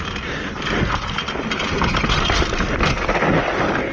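Mountain bike rolling fast over a dry, rocky trail: a steady rush of tyre and wind noise with constant rattling and clattering from the bike over loose stones, easing off near the end.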